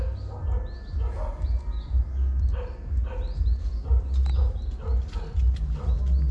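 Short animal cries repeated about twice a second over a low, uneven rumble.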